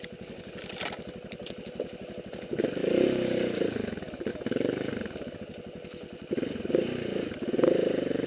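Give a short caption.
Motorcycle engine idling steadily, a single-cylinder KTM 690 Enduro R.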